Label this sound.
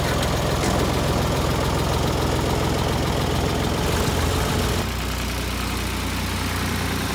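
tractor engine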